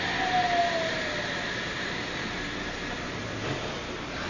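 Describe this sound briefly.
Inside a Sendai Subway 1000N series car: low steady running noise.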